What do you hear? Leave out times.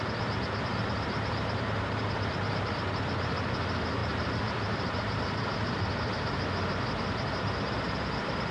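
River rapids rushing over granite rock: a steady rush of water.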